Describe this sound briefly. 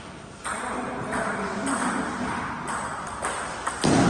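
Celluloid-type table tennis ball clicking off paddles and the table in a string of light, irregular hits.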